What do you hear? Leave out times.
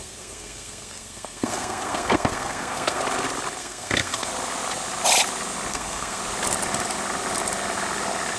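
Margarine melting in a stainless steel saucepan over medium heat, crackling with scattered sharp clicks.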